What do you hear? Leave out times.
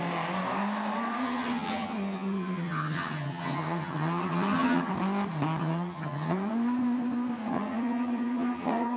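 Rally car engine at full racing revs, its pitch falling and climbing again several times as the driver lifts, brakes and accelerates through a bend.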